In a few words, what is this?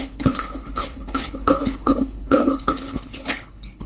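spatula scraping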